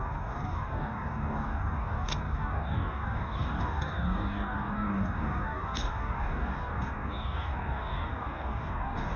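Steady wind noise on a head-mounted camera's microphone as the wearer walks over grass, with footsteps and a few sharp clicks. Faint short bird calls sound a few times.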